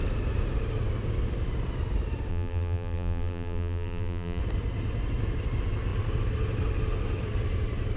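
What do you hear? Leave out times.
Motorcycle engine running on the move, its pitch slowly rising and falling with the speed, over a heavy, steady low rumble.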